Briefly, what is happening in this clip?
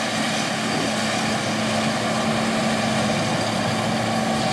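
John Deere 7720 Turbo combine harvesting soybeans: its turbocharged six-cylinder diesel running under load together with the threshing and separating machinery, a steady droning whine whose pitch slides briefly a few times.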